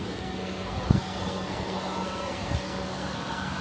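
A steady low mechanical hum over background noise, with a sharp thump about a second in and a smaller one near three seconds.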